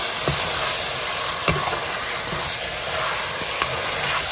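Chopped buffalo meat sizzling as it fries in a black iron wok, stirred with a metal ladle that clicks and scrapes against the pan a few times.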